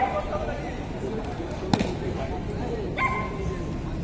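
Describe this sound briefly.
Volleyball match play.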